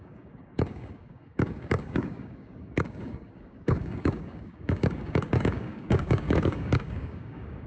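Aerial firework shells bursting overhead: a string of sharp bangs at irregular spacing, coming thick and fast in a rapid flurry from about halfway in, then thinning out near the end.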